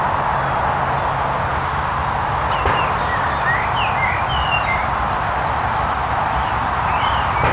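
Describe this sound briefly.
Outdoor ambience: birds chirping and trilling over a steady background noise and a low hum, with four sharp clicks spread through.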